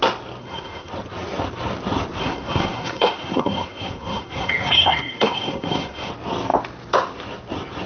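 Hand brayer (rubber roller) rolled back and forth over a laminated sticker sheet on a desk, a repeated rubbing with several sharp knocks, pressing the laminate flat onto the sticker paper. A brief high squeak sounds about midway.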